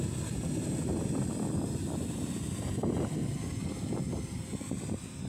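Gusty wind buffeting the microphone: a loud, uneven low rumble that surges and dips throughout.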